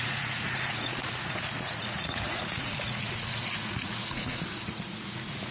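A horse's hooves thudding on turf in an irregular run of knocks, heaviest a little over one and a half seconds in, over a steady low hum.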